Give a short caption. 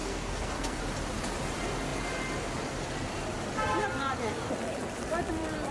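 Steady rain on wet paving, a constant even hiss.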